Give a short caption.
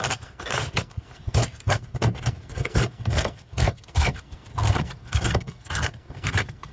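Cleaver blade chopping into a spiky durian husk on a wooden board, a long run of sharp knocks and cracks.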